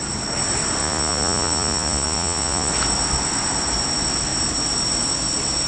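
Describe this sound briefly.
Homebuilt quadcopter's electric motors spinning steadily at idle while it sits on the ground, a steady high whine.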